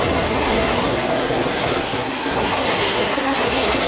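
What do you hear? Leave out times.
Double-stack container freight train passing close, its steel wheels rumbling steadily over the rails with scattered clacks as the well cars roll by.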